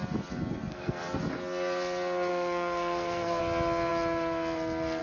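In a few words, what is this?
model aircraft engine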